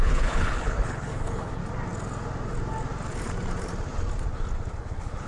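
Motorcycle engine running as the bike is ridden, louder for about the first second and then easing to a lower, steady run.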